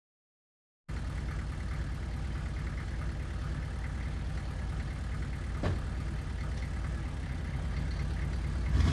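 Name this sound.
truck exhaust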